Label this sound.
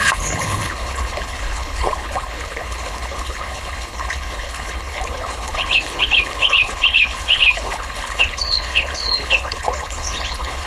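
birds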